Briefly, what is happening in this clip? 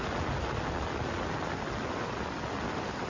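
Heavy rain falling steadily, a dense even hiss of drops on surfaces that swells and eases slightly now and then.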